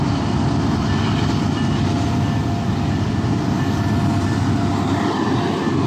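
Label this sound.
train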